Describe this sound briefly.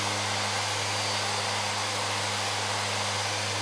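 Random orbital sander with a 5 mm orbit on a soft interface pad, hooked to a dust extractor, running steadily while sanding primer on a car roof.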